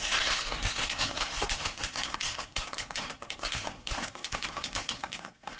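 Typewriter keys struck in a fast, continuous flurry of clicks on a red portable typewriter, stopping shortly before the end.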